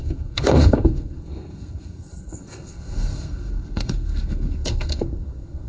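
A thump about half a second in, then a few light clicks of metal cutlery being picked up and handled over a plate.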